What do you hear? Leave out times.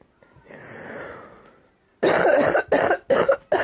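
A person's voice in short, harsh bursts.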